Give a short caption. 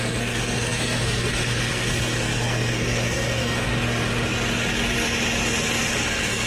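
Case IH 1255 XL six-cylinder diesel tractor engine working under full load as it drags a tractor-pulling brake sled.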